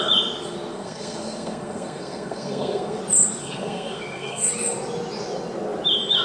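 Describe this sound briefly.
Red-billed leiothrix giving loud, shrill calls.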